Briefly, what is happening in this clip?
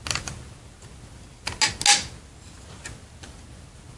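LEGO bricks clicking and snapping as pieces are pressed onto a model.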